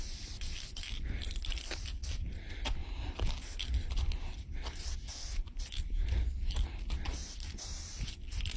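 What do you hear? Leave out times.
Aerosol spray-paint can hissing in bursts as it sprays graffiti outline lines on a wall, stopping for brief moments between strokes, with a steady low rumble underneath.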